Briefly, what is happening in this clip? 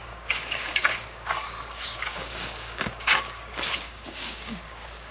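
A rake dragging and spreading wood-chip mulch in short, irregular scraping strokes.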